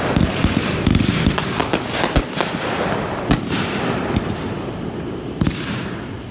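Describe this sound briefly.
Aerial fireworks display: after a short lull, a rapid barrage of shell bursts, dozens of sharp bangs in quick succession, each trailing off in rumble and echo.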